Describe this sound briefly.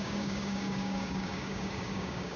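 Electric suburban train at a station platform: a steady hum with faint whining tones.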